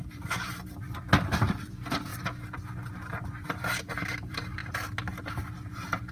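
Scissors snipping through a sheet of paper, with the paper rustling as it is turned. The irregular cuts and rustles are loudest about a second in.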